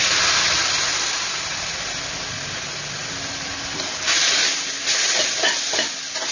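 Soy sauce and vinegar hitting a hot kadai of stir-fried vegetables and oil, sizzling suddenly and then slowly dying down. About four seconds in, a spatula stirs the vegetables: the sizzle flares up again with scraping against the pan, then drops away about a second before the end.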